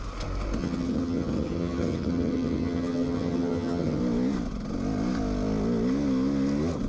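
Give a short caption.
2011 KTM 300 two-stroke enduro bike engine being ridden hard on a trail, loud throughout.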